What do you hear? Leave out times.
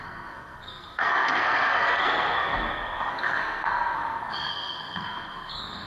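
Racquetball rally: sharp smacks of racquet on ball and of ball off the court walls, each ringing on in the enclosed court's echo.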